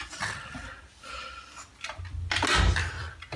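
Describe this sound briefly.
A car horn sounding in about seven short toots.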